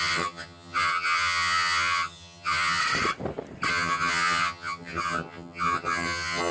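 Toyota Land Cruiser crawling over boulders, giving a string of high-pitched squeals, some brief and some about a second long, over a low engine rumble that grows louder near the end.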